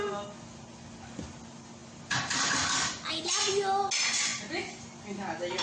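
Dishes and pots clattering on a kitchen counter, loudest in a run of sharp clatter from about two to four and a half seconds in. A child's high voice is heard briefly at the start.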